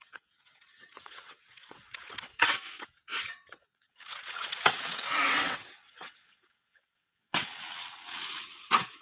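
Dry palm fronds and undergrowth rustling and crackling. A few sharp snaps come in the first few seconds, then two longer bursts of rustling, the second near the end.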